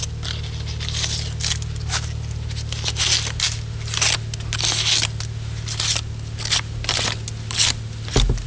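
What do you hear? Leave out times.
Car engine idling with a steady low hum.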